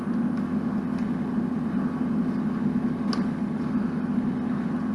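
A steady low background hum, with two faint sharp clicks of small plastic Lego bricks being pressed together by hand, once just after the start and again about three seconds in.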